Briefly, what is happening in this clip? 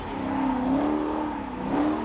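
A V8 engine revving hard during a burnout, its pitch swinging up and down over and over as the throttle is worked.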